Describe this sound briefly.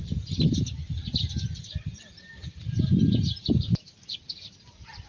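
Outdoor field ambience: many small birds chirping.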